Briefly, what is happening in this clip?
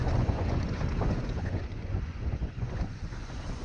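Wind buffeting an action camera's microphone while a mountain bike runs fast down a dirt trail, with tyre noise and constant rattling of the bike over the bumps.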